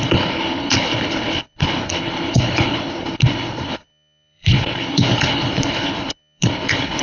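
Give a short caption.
Computer keyboard typing: irregular, quiet keystroke clicks.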